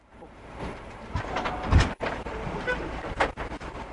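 A car's engine running as it waits at a metal compound gate, with knocks as the gate is swung open, a low thump about two seconds in and a sharper knock about three and a half seconds in.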